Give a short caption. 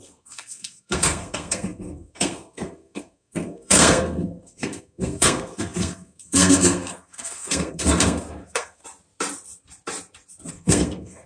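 Hands working on the gas valve assembly inside a GE gas dryer's sheet-metal cabinet: irregular clatter, knocks and clicks of metal parts and wire connectors being handled.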